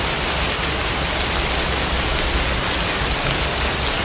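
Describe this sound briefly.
Steady, even hiss with a low rumble underneath, unchanging throughout.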